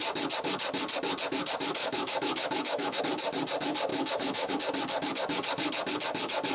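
A coin rubbed quickly back and forth on metal-grade sandpaper glued to a chipboard block: an even, scratchy rasp of about eight strokes a second that stops suddenly near the end. The coin's face is being ground level.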